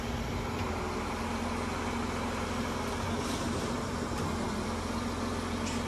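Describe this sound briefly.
Mack truck-mounted Schwing concrete pump running steadily as it pumps concrete, with a few sharp knocks along the way.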